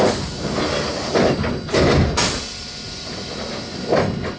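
Sliding passenger doors of a Meitetsu commuter train shutting before departure: a series of separate thuds and knocks as the door leaves close, the loudest about one and a half seconds in.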